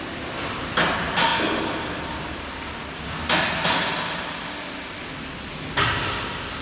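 Three pairs of sharp metal clanks a few seconds apart, each ringing briefly, from steel parts of a frame-straightening bench being handled or knocked into place, over a steady workshop hiss.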